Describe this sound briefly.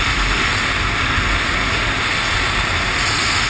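Harley-Davidson Sportster V-twin engine running steadily at cruising speed on the road, with heavy wind rushing over the camera microphone.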